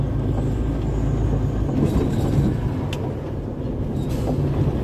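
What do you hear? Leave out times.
Truck-trailer's diesel engine running steadily under way with road noise, and a few brief knocks scattered through.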